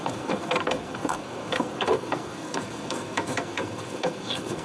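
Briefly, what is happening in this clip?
Hand tools working bolts: a ratchet clicking in short irregular runs, with metal tools clinking against the fittings as the bolts are threaded back in and tightened.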